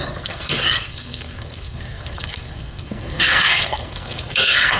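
Wooden spoon in a slow cooker of oxtail stew, the liquid dripping and sloshing, with a light tap about a second in. Two short, louder rustling bursts follow in the second half.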